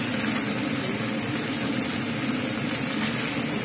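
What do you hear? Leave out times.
Chicken and sliced red onions sizzling in a frying pan, a steady frying hiss, over a steady low hum.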